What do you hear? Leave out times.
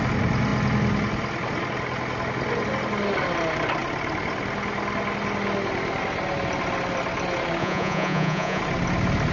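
Diesel engine of an old JCB Model 4 backhoe loader running steadily while the backhoe digs, its note wavering slightly.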